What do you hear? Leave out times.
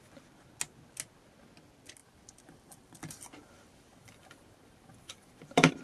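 Scattered light clicks, taps and paper rustles from hands working small paper cut-outs and craft tools on a cutting mat.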